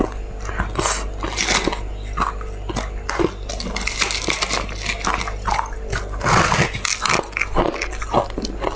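Biting and crunching through a block of frozen purple-coloured crushed ice, picked up close on a clip-on microphone: a dense run of irregular crisp crunches, busiest about six and a half to seven and a half seconds in. A steady low hum runs underneath.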